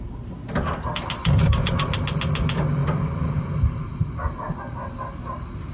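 Gas stove igniter clicking rapidly, about seven ticks a second for a second and a half, with a low rumble from the burner lighting under the pan.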